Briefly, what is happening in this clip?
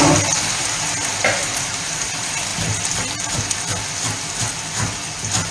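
Farro gnocchetti and broccoli sizzling steadily in a frying pan.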